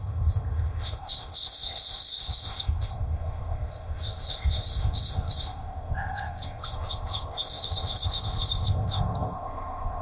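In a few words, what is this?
bird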